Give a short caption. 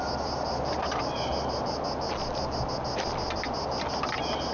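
Insects trilling steadily, a rapid high-pitched pulsing that never lets up, with a few short high chirps and light rustles over a low outdoor ambience.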